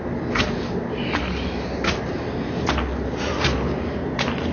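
Footsteps on hard ground, sharp clicks about every three-quarters of a second, over steady background noise.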